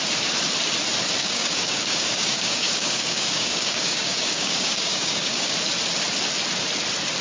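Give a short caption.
Heavy rain pouring steadily onto asphalt and standing water: a dense, even hiss that holds level throughout.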